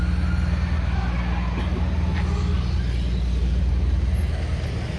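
Refrigerated lorry running steadily at idle: a loud, even, low engine hum.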